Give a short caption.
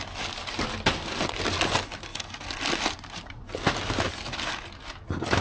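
Crumpled brown kraft packing paper rustling and crinkling as it is pulled out of a cardboard box by the handful, in several bursts with short pauses.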